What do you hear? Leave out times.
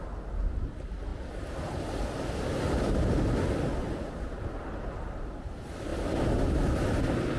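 Mediterranean surf breaking and washing up a pebble beach.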